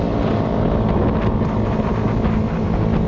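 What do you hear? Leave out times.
Honda CBR250RR motorcycle engine running at road speed, its note rising and falling as the throttle opens and closes, with wind on the microphone.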